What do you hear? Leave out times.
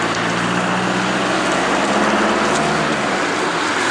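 A car passing on the road: a low engine hum.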